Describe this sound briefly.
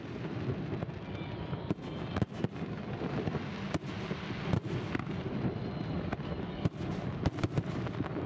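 A fireworks barrage: aerial shells bursting one after another in rapid succession, with dense crackling from crackle stars and a constant rumble underneath.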